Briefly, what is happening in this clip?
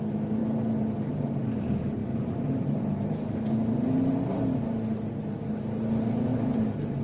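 2012 Nova Bus LFS articulated city bus's diesel engine heard from inside the cabin, idling steadily.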